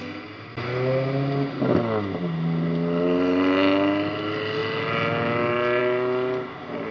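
Honda Ruckus scooter's 49cc single-cylinder engine pulling away from a stop, its pitch rising slowly and steadily for several seconds, then easing off briefly near the end.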